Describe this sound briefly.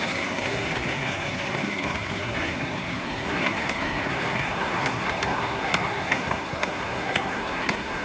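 HO scale model trains running on the track: a steady rushing hiss of wheels and motors.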